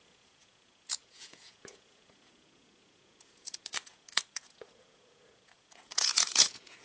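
A stack of glossy trading cards handled by hand, the cards sticking together and being peeled and slid apart. There are a few short scrapes and snaps, a quick cluster of them in the middle, and the loudest, longer rustle of cards scraping past each other near the end.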